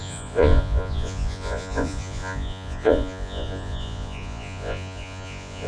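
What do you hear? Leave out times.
Backyard birdsong of repeated quick high chirping phrases over a low steady hum. Through it come soft taps and a few sharp knocks as small birds land and perch on the metal feeder pole and arm next to the microphone.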